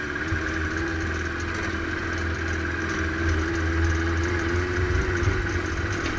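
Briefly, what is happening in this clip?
A dune buggy's Suzuki GSX 600 inline-four motorcycle engine running while driving, heard from on board.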